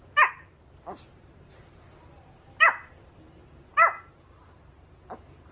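Young Bichon Frise barking upward in short, high yaps that each drop in pitch: three sharp barks and two softer ones. These are demanding barks asking to play.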